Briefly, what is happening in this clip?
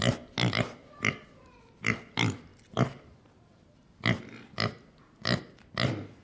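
Pigs grunting.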